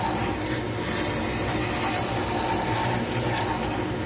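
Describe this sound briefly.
Wood lathe running steadily while a hand-held turning tool cuts a spinning resin pen blank: a continuous scraping hiss over the motor hum, swelling and easing as the tool moves along the blank.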